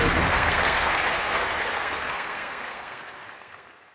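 An even, hiss-like wash of noise with no clear tones, the closing tail of a recorded soundtrack, fading out steadily and gone about three and a half seconds in.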